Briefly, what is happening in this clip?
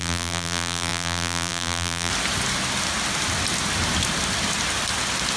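Steady rain falling through oak trees onto grass, with scattered drips ticking.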